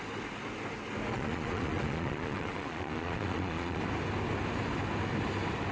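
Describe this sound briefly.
Heavy diesel engine running under load as a New Holland tractor tows a bogged-down truck out of deep mud.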